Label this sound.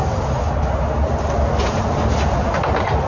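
handling noise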